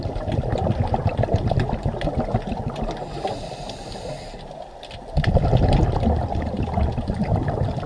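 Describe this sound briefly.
Scuba diver breathing through a regulator, heard underwater.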